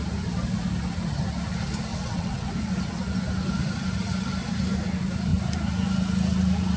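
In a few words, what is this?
rumble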